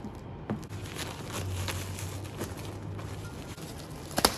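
Plastic shrink wrap crinkling softly as a wrapped fabric organizer is handled and turned over, with scattered light crackles and one sharp click near the end.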